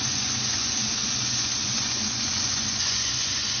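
Blended sun-dried tomato sauce sizzling steadily in hot oil in a stainless pan.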